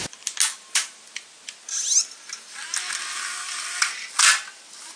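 Mechanical clicks from a JVC Mini DV camcorder's body and cassette compartment as it is handled and opened. Several sharp separate clicks, with a short whir about two seconds in; the loudest click comes about four seconds in.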